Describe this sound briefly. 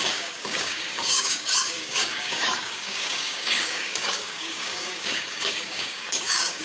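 Metal spatula scraping and clinking against a metal kadai while stirring a thick jujube (borai) pickle that sizzles as it cooks.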